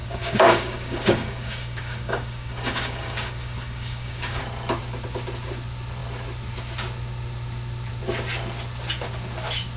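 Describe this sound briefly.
Corrugated cardboard being handled and pressed on a table.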